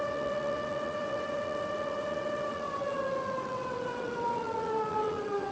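Civil-defense warning siren sounding a steady tone, then falling in pitch from about halfway through until it dies away at the end. It is the flood evacuation alarm for a rapidly rising river.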